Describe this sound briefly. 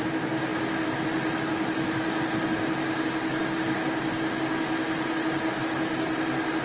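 Steady cockpit noise of a Cessna Citation Excel taxiing: the hum of its twin turbofan engines and the cabin air system. A constant low-pitched tone runs over the noise, with a fainter higher whine.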